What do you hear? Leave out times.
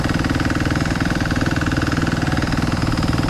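Four-stroke single-cylinder dirt bike engines running steadily at or near idle.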